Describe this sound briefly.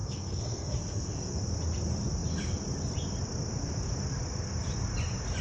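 Steady, high-pitched insect chorus over a low background rumble, with a few faint short calls scattered through it.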